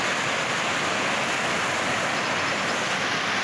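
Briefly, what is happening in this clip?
Shallow river water rushing over a broad, flat rock slab: a steady, even rush that holds at one level.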